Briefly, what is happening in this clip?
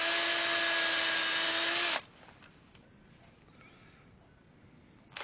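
Electric hand drill with a small bit boring eye holes into a turned yew workpiece: four separate runs of its motor whine.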